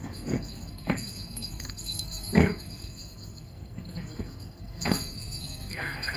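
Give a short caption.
Small poodle nosing and pawing at a soft plush clamshell toy.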